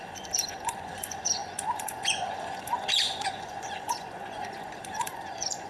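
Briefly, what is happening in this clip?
Rose-ringed parakeets giving short, sharp calls at irregular intervals.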